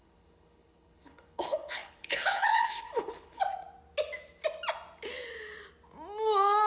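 A woman laughing in a string of short bursts, then near the end a long, drawn-out vocal sound.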